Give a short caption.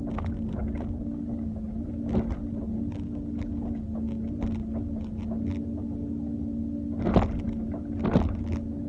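Doosan 140W excavator running steadily, its engine and hydraulic pump giving an even drone with a steady whine, while the bucket works soil and stones with scattered knocks.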